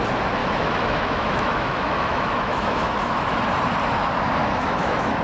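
Steady jet engine noise from an airliner touching down and rolling out along the runway.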